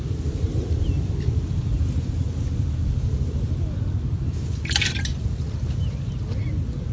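A short splash of water about four and a half seconds in, as a freshly caught fish is dropped into a pot of water, over a faint steady low rumble.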